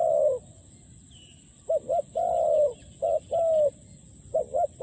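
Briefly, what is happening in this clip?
A dove cooing over and over.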